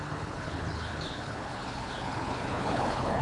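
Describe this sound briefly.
Honey bee swarm buzzing: a low, wavering hum of many wings, with small birds chirping now and then.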